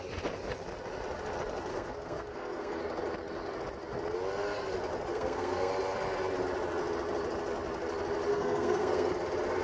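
Piaggio Zip SP H2O scooter's two-stroke engine, bored out to 172cc, revving high as the scooter is ridden on its back wheel. It gives a high, whining note that wavers in pitch about halfway through, then holds steady and gets louder as the scooter comes closer.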